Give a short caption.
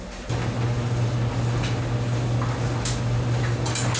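Clothes dryer running.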